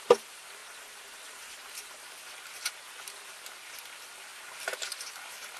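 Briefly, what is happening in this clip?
Colored pencil scratching and tapping on paper: a faint patter with scattered sharp clicks.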